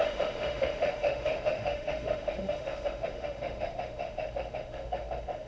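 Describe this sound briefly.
G-scale model train running on garden track: a steady electric motor hum with a rhythmic clicking of wheels on the rails.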